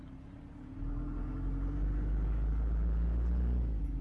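Land Rover Series with a 14B diesel engine revving up under load about a second in, holding the revs for about three seconds, then easing back toward idle near the end.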